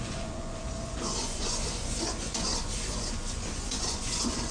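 Steel ladle stirring and scraping thick spinach gravy in a wok, with three sharp clinks of the ladle against the pan and patches of scraping hiss between them, over a steady low rumble.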